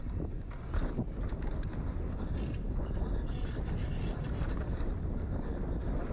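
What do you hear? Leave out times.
Mountain bike descending a race track at speed.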